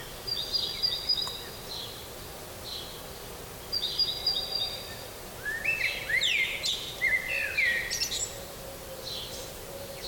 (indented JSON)
{
  "title": "Rue Alphonse Daudet, Villeneuve-sur-Lot, France - Rec 20 04 20 07h35",
  "date": "2020-04-20 07:35:00",
  "description": "mec suivant du 20/04/2020 à 07h35 effectué en XY à la fenêtre de mon studio micros DM8-C de chez Prodipe (dsl) XLR Didier Borloz convertisseur UAD Apollo 8 Daw Cubase 10 pro . Pas de traitement gain d'entrée +42Db . Eléments sonores entendus essentiellement des oiseaux quelques véhicules et des sons de voisinage",
  "latitude": "44.40",
  "longitude": "0.71",
  "altitude": "62",
  "timezone": "Europe/Paris"
}